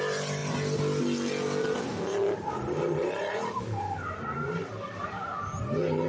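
Drift car sliding sideways past the barrier wall: its engine revving hard, the pitch rising and falling as the driver works the throttle, over the hiss of tyres skidding and smoking. It is loudest as it passes close, early on, then drops back a little as it drives away.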